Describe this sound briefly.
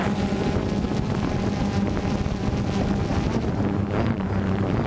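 DJI Phantom 2 quadcopter's four brushless motors and propellers buzzing steadily, heard up close from the camera mounted on the drone, with wind on the microphone.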